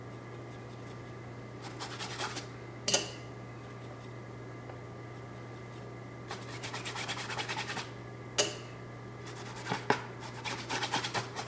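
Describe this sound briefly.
Bristle brush scrubbing oil paint onto a textured canvas in short scratchy bursts, with a few sharp taps that stand out as the loudest sounds. A steady low hum runs underneath.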